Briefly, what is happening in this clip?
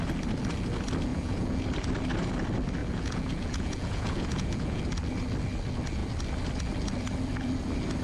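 Knobby mountain-bike tyre rolling over a dirt track: a steady rumble of tyre noise with rattling from the bike and wind on the microphone.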